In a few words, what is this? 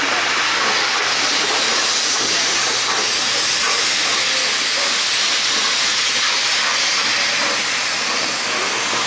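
steam locomotive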